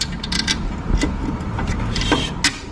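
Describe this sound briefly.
Scattered metal clicks and knocks of hand work at an alternator's lower mounting bolt under a car's engine bay, with no regular rhythm, over a steady low rumble.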